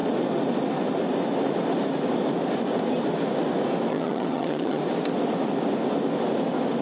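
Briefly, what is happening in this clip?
Steady cabin noise of an Airbus A321-211 in flight, heard from a seat beside the wing: the even rush of airflow and its CFM56 turbofan engines, with a faint steady high tone over it.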